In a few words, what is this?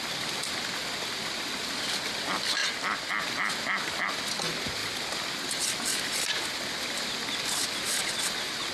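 duck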